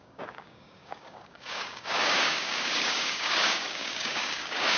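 A few footsteps on gravel, then from about two seconds in a loud, dense rustling and crackling of dry fallen leaves as a pile of them is stirred up and scattered into the air.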